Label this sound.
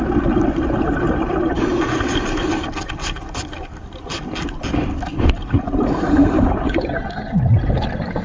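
diver bubbles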